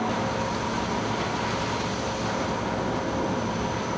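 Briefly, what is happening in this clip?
Ready-mix concrete mixer truck's diesel engine running with the drum turning, a steady mechanical rumble.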